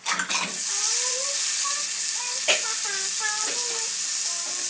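Pieces of fish dropped into hot oil in a frying pan on a gas stove, with a couple of knocks as they go in. They then fry with a steady sizzle.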